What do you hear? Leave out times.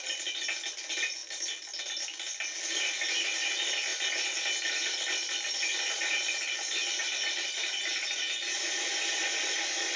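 Typewriters clacking in a typing class.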